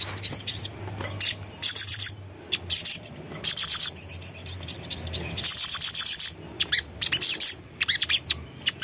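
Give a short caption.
Male sunbird (sogon) singing.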